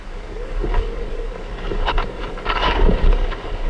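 Skis sliding through deep powder snow, faint, with a run of louder scrapes and knocks between about two and three seconds in.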